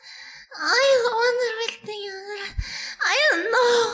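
A man moaning words in a high-pitched, drawn-out voice. There are two long moans whose pitch swoops up and down.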